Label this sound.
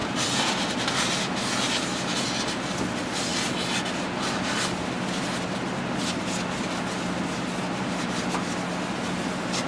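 rag wiping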